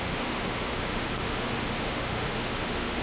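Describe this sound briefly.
Steady low hiss of room tone and recording noise.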